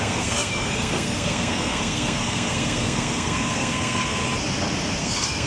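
Woodmaster automatic square-block drilling and cutting machine running steadily with a dense whir, with two brief sharper cutting sounds, about half a second in and near the end.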